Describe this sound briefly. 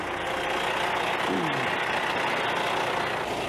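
The Cummins ISX15 inline-six diesel of an International ProStar semi truck idling steadily. It has dropped back to normal idle after finishing a forced DPF regeneration.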